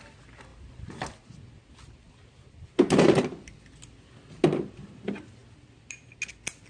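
Metal hand tools and parts clinking and clattering in a car's engine bay as a bolt is refitted. There is a louder rattle about two and a half seconds in and a few sharp, ringing metallic clinks near the end.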